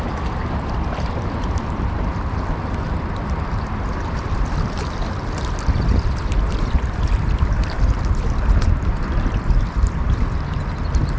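Wind noise on the microphone over small waves lapping and gurgling against the rocks, growing a little louder about five seconds in.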